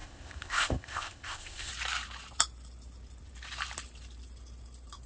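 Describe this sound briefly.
Grape Pop Rocks popping candy crackling in the mouth: faint, irregular pops and snaps.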